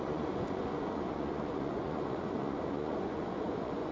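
Italian E.483 electric locomotive, a Bombardier TRAXX, moving slowly away along the track, giving a steady, even rumble.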